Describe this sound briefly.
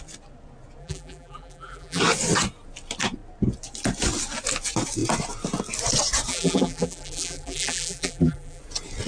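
A cardboard case being opened and its boxes pulled out: tape and cardboard tearing and scraping in irregular bursts, with scattered knocks as the boxes are handled and set down.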